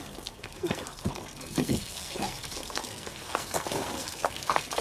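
Water running out of an RV's freshly opened low-point drain valves as the fresh-water lines empty: a steady rush of flowing water with irregular small spatters.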